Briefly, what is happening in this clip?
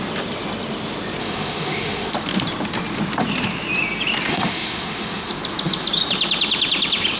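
Honeybees buzzing steadily around an opened hive.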